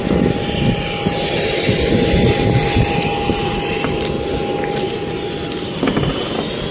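Wind rumbling on the microphone, with a steady high whine from a distant aircraft that cuts off about five and a half seconds in.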